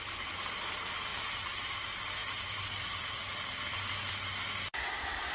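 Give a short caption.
Oxy-fuel cutting torch on a motorized track cutting machine burning through steel plate: a steady hiss of the torch jet.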